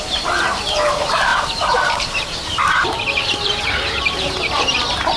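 Hen clucking a few times while her chicks peep continually with many short, high cheeps.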